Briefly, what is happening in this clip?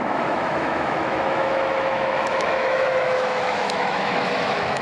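Big farm tractors pulling loaded trailers along a highway: diesel engine and tyre noise from a Claas Axion tractor.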